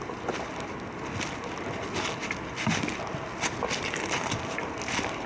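Footsteps crunching through dry fallen leaves and twigs, in irregular crackles and snaps.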